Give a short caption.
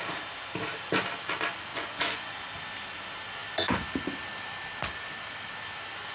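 Hard plastic K'nex rods and connectors clicking as they are handled and snapped together.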